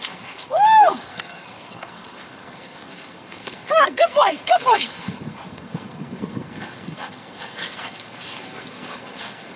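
A dog barking during play: one drawn-out bark about half a second in, then a quick run of about five short barks around the middle.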